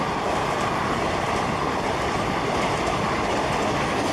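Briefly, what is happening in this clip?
Horn of an Indian Railways electric locomotive sounding as an express train approaches.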